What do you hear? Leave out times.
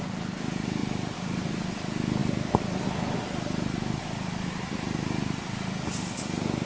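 Domestic cat purring softly while being scratched.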